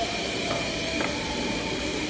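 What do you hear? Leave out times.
Café background noise: a steady high machine whine over a low hum, with cutlery and glasses clinking now and then.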